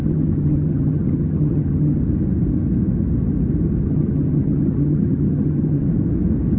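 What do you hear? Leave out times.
Jet airliner cabin noise heard from a window seat over the wing: a steady, unbroken rumble of the engines and airflow as the plane climbs.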